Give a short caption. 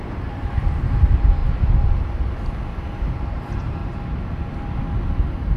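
Electric tram at a stop.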